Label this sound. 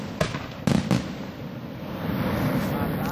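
fireworks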